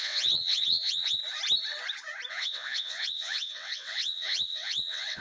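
Guinea pigs wheeking: a rapid run of short, high whistling squeals, each sliding up and holding briefly, about three or four a second and overlapping. About five seconds in they stop abruptly and a louder rushing noise takes over.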